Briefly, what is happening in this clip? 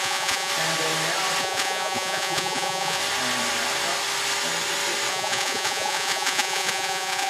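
CNC router spindle spinning up toward about 25,000 rpm.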